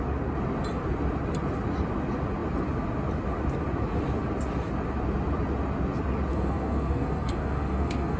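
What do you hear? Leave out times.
Steady drone of an airliner cabin in flight, engine and airflow noise, with a few light clicks of a metal knife and fork on a china plate.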